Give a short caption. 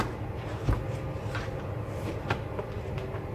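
Pages of a thick paperback book being turned by hand: soft paper rustling with several short, sharp page flicks.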